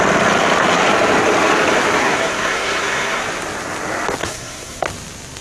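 Car engine and road noise, steady at first and fading away over about four seconds, followed by a few short sharp clicks and knocks.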